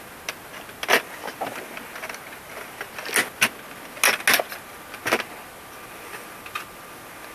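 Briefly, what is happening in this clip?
Irregular clicks and taps of plastic and metal parts of an HP Pavilion tx1000 laptop being handled and fitted back together by hand, a few of them sharper and louder than the rest.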